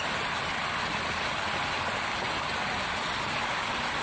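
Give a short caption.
Loud, steady rushing noise without any pitch, like running water.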